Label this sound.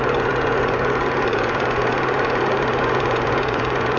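machine whir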